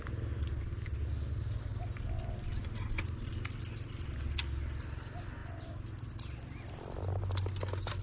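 An insect's high, rapidly pulsing trill starts about two seconds in and carries on over a low rumble. A cluster of sharp clicks and rustles comes near the end.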